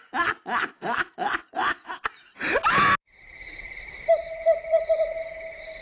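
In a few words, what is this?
owl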